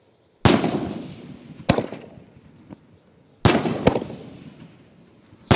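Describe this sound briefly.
Neon aerial firework shells going off.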